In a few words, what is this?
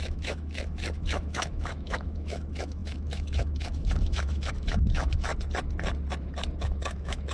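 fish scaling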